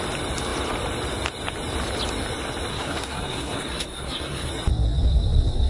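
Steady high-pitched chorus of field insects with a few short, faint bird chirps. About four and a half seconds in it gives way to a low rumble of wind on the microphone.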